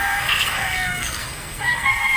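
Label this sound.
rooster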